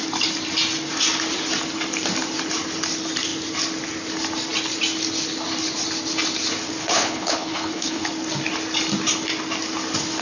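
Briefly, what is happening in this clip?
Steady low hum with scattered faint clicks and taps from baby macaques handling and eating jackfruit and a knife peeling a fruit.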